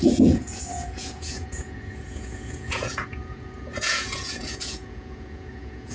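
Handling noise from a plastic RC car chassis being picked up and turned over on a table: two or three dull knocks just after the start, then scattered clicks and scraping of plastic parts, with a faint steady hum underneath.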